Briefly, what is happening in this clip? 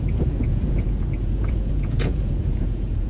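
A car driving along, heard from inside the cabin through a dashboard drive recorder: a steady low rumble of engine and tyre noise.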